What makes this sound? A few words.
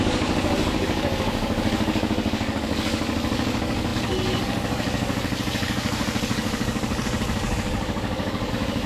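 pressure washer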